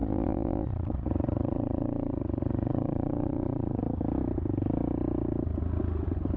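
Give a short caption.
Pitster Pro 190 pit bike's single-cylinder four-stroke engine running under throttle while riding off-road.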